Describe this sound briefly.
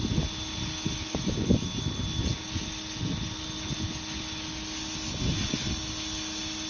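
Pressure washer running steadily, with a constant hum, whine and hiss of spray as the jet strips peeling paint off a painted wooden sill. Irregular knocks come and go throughout.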